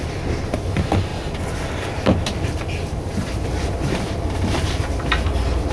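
Low steady rumble of a train hauled by a DB Class 218 diesel-hydraulic locomotive, with a few sharp clacks, the loudest about two seconds in. The rumble grows slightly in the second half as the train starts off.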